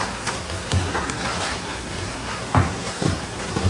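Irregular faint clicks and knocks, with a few low thumps, from people moving about and settling in at a panel table.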